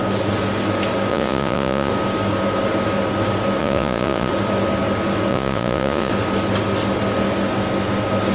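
Steady mechanical room hum with a constant thin whine above it, and a few faint clicks.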